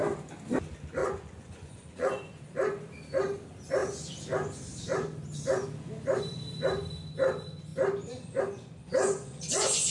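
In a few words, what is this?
dog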